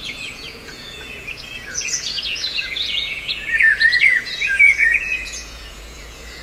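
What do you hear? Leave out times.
Small songbirds chirping and calling, several at once, with short chirps, trills and quick runs of repeated notes coming in bursts between quieter spells.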